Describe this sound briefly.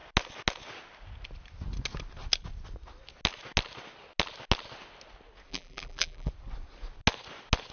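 Glock 34 9 mm pistol firing rapid pairs of shots, about two per target, with short gaps between the pairs as a USPSA stage is shot. Each shot is a sharp crack with a brief ring after it.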